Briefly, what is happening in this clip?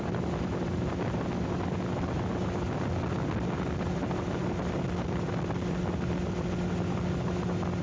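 Motorboat engine running at a steady, even pitch while the boat moves at speed, with a rush of water and wind noise under it.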